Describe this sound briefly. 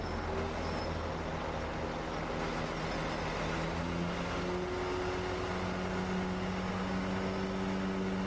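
Heavy diesel engine of a construction machine running steadily under load.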